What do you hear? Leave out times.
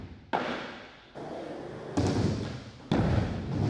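Skateboard wheels rolling on a concrete floor, broken by a series of sharp clacks as tails pop and boards land during flip tricks.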